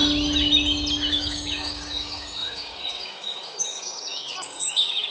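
Songbirds singing faintly, many short chirps and warbles overlapping. Under them the last chord of an acoustic guitar rings and fades away about two and a half seconds in.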